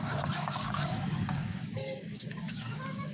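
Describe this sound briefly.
Steel knife blade being sharpened by hand on a whetstone: repeated gritty scraping strokes of steel against stone.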